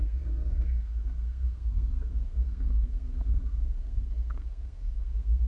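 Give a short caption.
Muffled underwater rumble picked up by a camera submerged in a lake.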